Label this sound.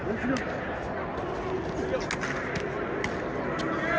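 voices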